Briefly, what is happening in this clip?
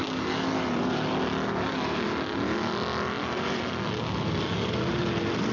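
Mega mud truck engines revving hard in a mud bog, the pitch swinging up and down again and again as the throttle is worked, over the steady running of several trucks.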